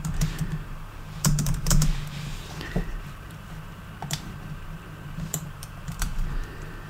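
Irregular keystrokes on a computer keyboard as code is typed, with a quick run of taps about one and a half seconds in.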